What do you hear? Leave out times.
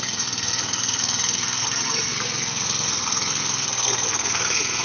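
Power weeder's small engine running steadily under load as its rotary tines till a flooded rice paddy.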